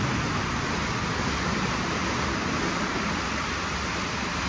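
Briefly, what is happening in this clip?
WashTec SoftCare² Takt gantry car wash running through its cycle: a loud, steady rushing of machinery and water.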